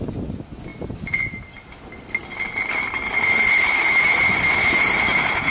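Heavy steel anchor chain being lowered by crane onto a pile of chain, the links clinking and scraping together. About two seconds in, a loud, steady, high metallic squeal sets in and holds until just before the end.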